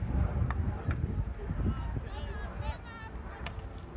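Outdoor field hockey match sound: wind rumbling on the microphone, with faint distant shouts from the players in the middle and three sharp knocks of sticks striking the ball.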